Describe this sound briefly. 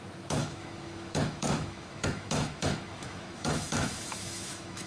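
Hammer striking a screwdriver held against the clutch pulley of a car A/C compressor.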